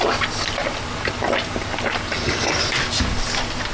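A person chewing a mouthful of chicken salad with pineapple and strawberry close to the microphone: a run of short, irregular clicks and crackles.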